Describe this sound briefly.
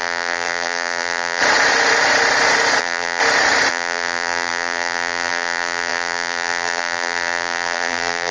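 Electric drill running steadily with a core bit grinding a hole into a granite slab, with a slightly wavering motor hum.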